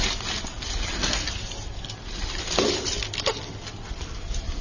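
Light clicks and rattling of the plastic toys on a baby walker's tray as a baby handles them, over a low steady rumble.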